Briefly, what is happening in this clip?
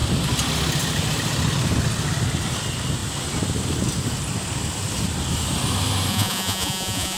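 Busy road traffic: truck and motorcycle engines running and tyres on a rough road, a steady low rumble.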